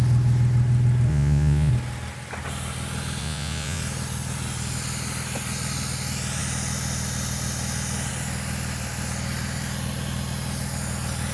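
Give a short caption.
Jeep engine idling steadily while its exhaust is fed through a hose into an X-Jack exhaust-inflated airbag jack.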